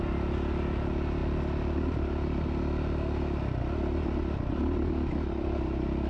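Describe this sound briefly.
Dirt bike engine running under load on a rocky track, its note rising and falling with the throttle.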